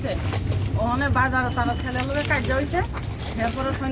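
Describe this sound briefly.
A woman speaking at length, with a steady low rumble underneath.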